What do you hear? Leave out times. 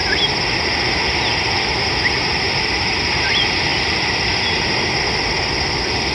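Outdoor ambience of a steady, high insect chorus, with short bird chirps scattered throughout.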